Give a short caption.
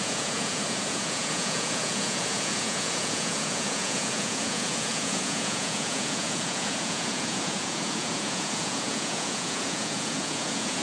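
Tall waterfall, a steady, loud rush of falling water.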